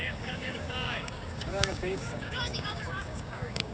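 Voices of spectators and players talking at a distance, too faint to make out words, with a few faint clicks.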